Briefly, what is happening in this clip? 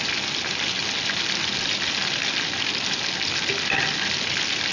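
Stuffed chicken rolls deep-frying in a wide pan of oil kept at a normal, medium-to-low temperature: a steady frying hiss.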